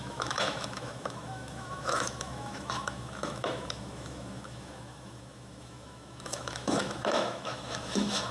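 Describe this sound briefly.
Hard plastic CD jewel case being handled, turned over and opened: scattered clicks and taps with short scraping rustles.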